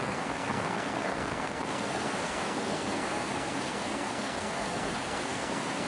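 Heavy rain pouring steadily, mixed with the rush of floodwater running through a flooded gutter and channel. The hiss dulls slightly about one and a half seconds in.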